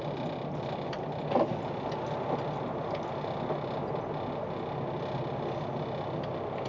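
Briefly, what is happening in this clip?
Steady engine and road noise inside a semi-truck's cab while driving, with a few sharp clicks and rattles scattered through it.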